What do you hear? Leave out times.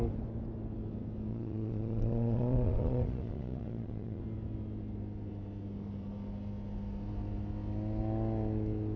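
BMW R nineT's 1170 cc air/oil-cooled boxer twin under way, accelerating again and again. Its note climbs in about eight rising sweeps and drops back sharply between them.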